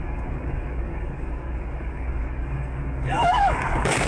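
Steady low rumble of a car driving, heard through a dashcam inside the cabin; near the end a person cries out in a high, wavering voice.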